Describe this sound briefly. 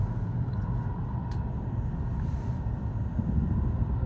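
Shinkansen running at speed, heard from inside the passenger cabin: a steady low rumble with a faint steady hum above it and a few light ticks.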